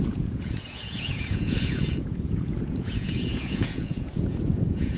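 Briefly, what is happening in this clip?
Fishing reel being cranked in several short spells, winding in a hooked fish, over a steady low rumble of wind on the microphone.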